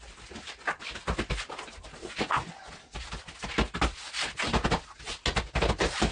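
Interlocking foam puzzle floor mats being fitted together by hand: a run of short taps, knocks and rubs as the tiles are pressed and pushed into place, busier in the second half, with one sharper knock about two seconds in.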